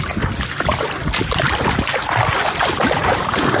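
Feet wading through a shallow creek: water splashing and sloshing irregularly with each step.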